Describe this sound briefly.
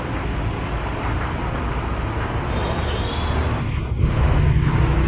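Steady street traffic noise from passing engines.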